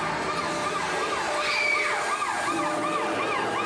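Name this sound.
siren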